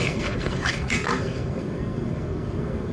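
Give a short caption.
Packaging being handled during an unboxing: scattered clicks, taps and a brief scrape.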